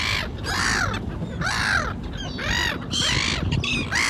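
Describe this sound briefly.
A flock of black-headed gulls calling over and over.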